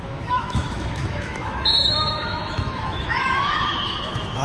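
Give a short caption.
Indoor volleyball play in a large gym.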